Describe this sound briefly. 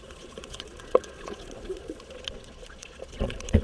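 Underwater sound heard through a GoPro's waterproof housing: a faint steady crackle of scattered clicks.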